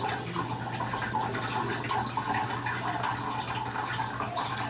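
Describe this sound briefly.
Aquarium filter running: water trickles and drips continuously over a steady low hum.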